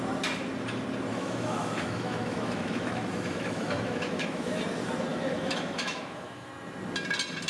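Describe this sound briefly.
Rim-rolling machine running with a steel motorcycle wheel rim turning between its rollers: a steady mechanical grinding rumble with sharp metal clanks now and then. One of the last clanks comes as a finished rim is dropped onto a stack.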